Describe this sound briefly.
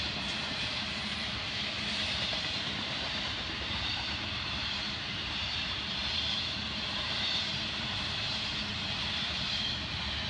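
Intermodal freight train cars, trailer-carrying flatcars and double-stack well cars, rolling past on the rails: a loud, steady rumble of steel wheels on track that keeps up without a break.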